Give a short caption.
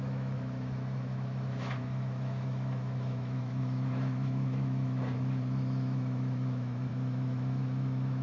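Corvette C8 Z06's 5.5-litre flat-plane-crank V8 idling steadily as the car creeps down the carrier's ramps under its own power.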